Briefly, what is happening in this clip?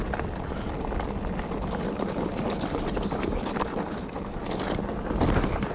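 Mountain bike riding down a steep, rocky slope, heard from an on-board camera: wind on the microphone and tyres rolling over stones, with many small knocks and rattles from the bike over the bumps.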